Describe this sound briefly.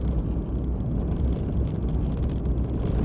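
Steady in-cabin road noise of a moving car: engine and tyre rumble.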